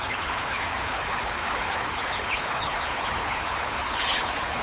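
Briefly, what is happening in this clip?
Young chicks peeping: many short, high chirps scattered throughout, over a steady background hiss.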